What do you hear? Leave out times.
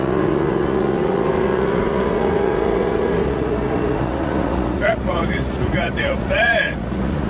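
Supercharged 6.2-litre HEMI V8 of a widebody Dodge Charger Hellcat heard from inside the cabin at highway speed, with road noise underneath. The engine pitch climbs hard under acceleration and drops back several times.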